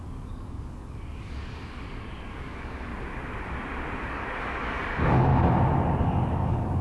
Theux, Belgium - Inside the bridge
Recording of the technical tunnel of the Polleur bridge : I'm not on the motorway but below, not on the bridge but inside. It's a extremely noisy place, especially when trucks drive on the expansion joint ; moreover elastomer padding are missing.